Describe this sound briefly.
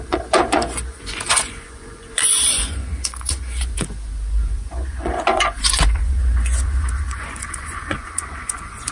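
Small clicks and taps with stretches of scraping and rubbing, as tools and small plastic parts are worked on a ship model at a workbench.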